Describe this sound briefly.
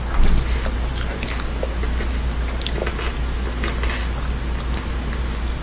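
A baby biting and chewing a piece of fried fish-and-chips food: small irregular crunchy mouth clicks and smacks.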